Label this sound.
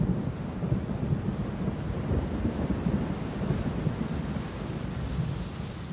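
thunderstorm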